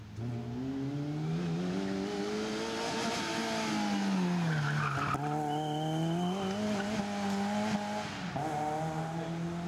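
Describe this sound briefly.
Fiat Cinquecento rally car driven hard round a tight course, its engine revving up and dropping back again and again as it accelerates and slows for corners.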